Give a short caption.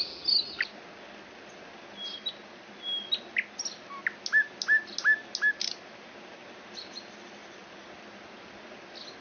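Common nightingale singing.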